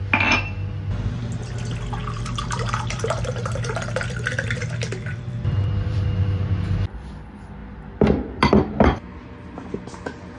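Water poured from a jug into a glass mug for about four seconds, its pitch rising as the mug fills. A little later, three sharp clinks of glass and crockery being set down on a table.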